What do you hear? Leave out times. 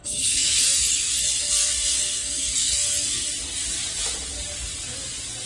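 New York strip steaks sizzling in a hot, lightly oiled de Buyer carbon steel pan.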